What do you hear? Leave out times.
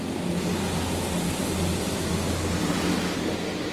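Magic Wand NEXUS automatic car wash spraying water onto the car, heard from inside the cabin: the hiss of spray on the body and glass over a steady machine hum.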